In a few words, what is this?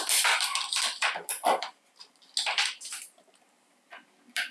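battery tab removal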